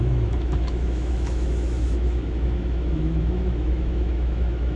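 Steady low rumble of a car heard from inside its cabin, with an even background noise.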